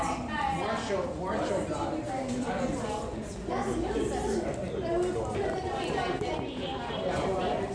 Walnut Creek, CA, USA - Tickets
Someone taking tickets for a movie. Recorded with a Samsung S5 Android phone.